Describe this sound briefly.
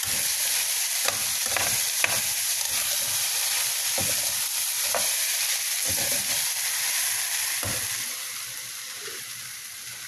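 Chow mein noodles and vegetables sizzling in a hot frying pan, with a metal spatula scraping and clicking against the pan as they are stirred.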